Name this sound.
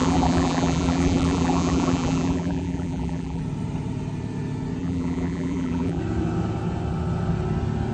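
pickup truck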